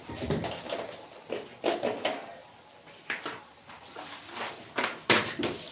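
A few scattered sharp clicks and knocks with short rustling sounds in between, like handling noise.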